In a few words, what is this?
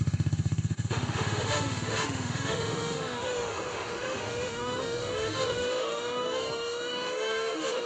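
motorcycle engine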